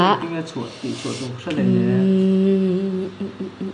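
A person's voice: a few quick spoken syllables, then one steady hummed or held note lasting about a second and a half.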